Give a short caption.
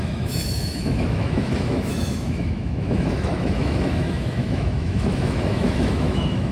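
Container freight train rolling steadily past over a level crossing: a continuous rumble and rattle of wagon wheels on the rails, with a few brief faint wheel squeals.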